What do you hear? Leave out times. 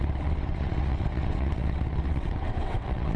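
V-twin cruiser motorcycle engine running steadily at road speed, with wind and road noise.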